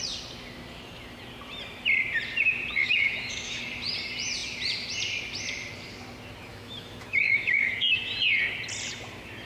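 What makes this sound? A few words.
bird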